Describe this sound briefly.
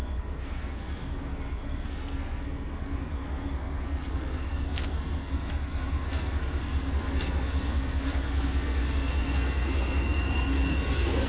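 Norfolk Southern freight train with a Union Pacific SD70AH trailing.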